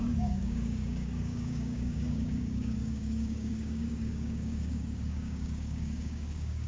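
A steady low rumble with a faint high-pitched whine held above it; the rumble thins a little about six seconds in.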